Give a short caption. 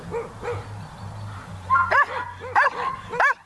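A dog barking and yipping over and over in quick runs of short, high barks.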